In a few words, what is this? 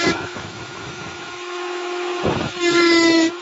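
orbital sander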